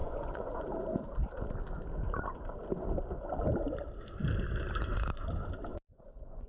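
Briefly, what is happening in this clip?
Muffled water gurgling and bubbling, heard through a camera held underwater, with scattered knocks.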